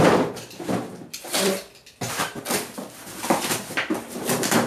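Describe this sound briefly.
Cardboard shipping box being set down and its taped flaps torn open: a run of loud ripping and scraping of cardboard and packing tape.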